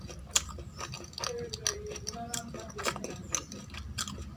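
A hand mixing rice with kadhi on a steel plate, with irregular light clicks as the fingers hit the metal.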